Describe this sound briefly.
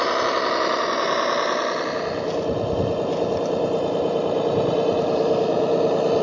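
Radio-controlled model trucks driving over gravel with a steady, engine-like mechanical running sound whose pitch slides up and down.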